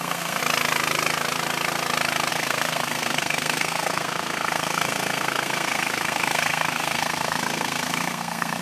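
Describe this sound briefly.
Cub Cadet two-stage snowblower running steadily, its engine drone mixed with the hiss of snow being chewed up and thrown out the chute.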